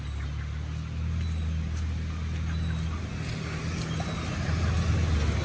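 Street traffic on a rain-wet road: a steady low engine hum under an even hiss.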